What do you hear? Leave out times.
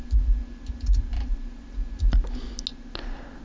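Irregular clicks of a computer mouse and keyboard keys, a few sharp ones standing out, with soft low thumps between them.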